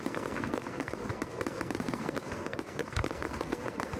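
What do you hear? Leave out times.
Fireworks display going off: a dense, rapid crackle of many small reports with a few deeper bangs among them.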